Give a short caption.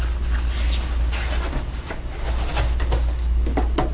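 Rustling and light scraping of a cotton dress shirt being folded and a cardboard box being rummaged through, in irregular soft clicks and rustles over a steady low hum.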